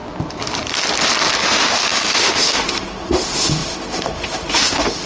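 Clear plastic bag crinkling in irregular bursts as hands fold and handle a bagged jersey.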